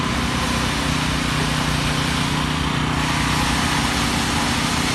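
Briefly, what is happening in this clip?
Small petrol engines of concrete poker vibrators running steadily at high speed, with other site machinery of a concrete pour behind them.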